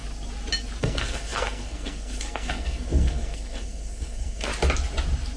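Scattered light clicks and clinks of a spoon against a ceramic bowl as it is set down in the porridge, with rustling as a paper packet is picked up and handled.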